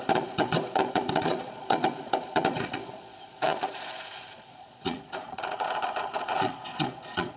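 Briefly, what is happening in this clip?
Fireworks going off in a dense, rapid run of bangs and crackles.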